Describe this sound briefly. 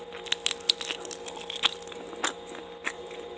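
Close-miked chewing of a soft, chewy daifuku mochi (sweet rice cake): irregular wet mouth clicks and smacks. A steady low hum runs underneath.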